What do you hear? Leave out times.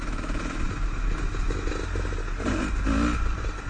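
Dirt bike engine running on a rough trail, its pitch rising and falling with the throttle, over a constant low rumble. Scattered rattles and knocks come from the bike jolting over the ground.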